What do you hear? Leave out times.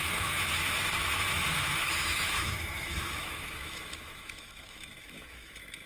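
Kawasaki KDX200 two-stroke single-cylinder dirt bike engine, heard from a helmet-mounted camera.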